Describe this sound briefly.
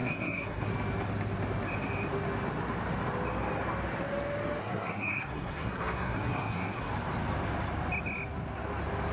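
Diesel engine of a truck crane running under load.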